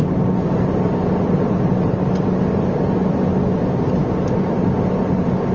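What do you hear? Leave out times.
Cabin sound of a 2012 Ford Fiesta driving at a steady speed: an even engine hum under tyre and road noise, with a few faint ticks.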